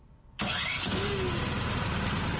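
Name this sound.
snowblower engine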